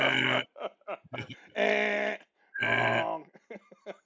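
A man's voice making three drawn-out, steady-pitched vocal noises of about half a second each, with short bits of talk between them.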